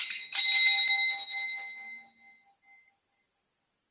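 A small bell struck once, after a lighter first touch, ringing with several clear tones that die away within about two seconds. It marks the start of a time of silent reflection.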